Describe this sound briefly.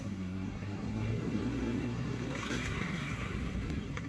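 Royal Enfield Classic 500 single-cylinder engine running through an aftermarket LeoVince exhaust.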